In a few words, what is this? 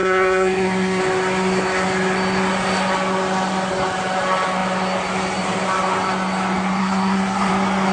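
sander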